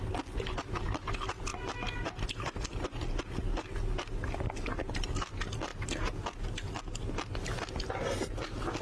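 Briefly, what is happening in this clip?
Close-miked eating of fish roe: a rapid, continuous crackle of the small eggs popping in the mouth.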